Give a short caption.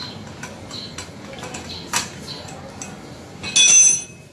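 Light clicks and ticks of hands handling wires and small parts.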